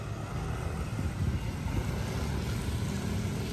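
Motor scooters riding past one after another on a wet road, engines running and tyres on the wet pavement, with wind on the microphone. The sound grows a little louder as more of them come by.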